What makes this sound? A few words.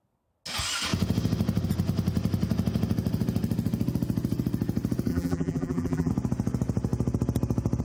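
ATV engine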